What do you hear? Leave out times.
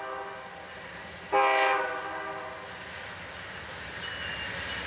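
A passenger train's multi-chime locomotive air horn sounds a long series of long and short blasts as the train approaches.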